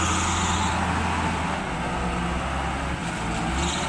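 Forklift engine running steadily with a low hum.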